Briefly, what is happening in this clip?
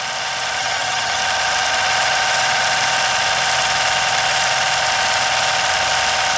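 A steady buzzing drone with many overtones.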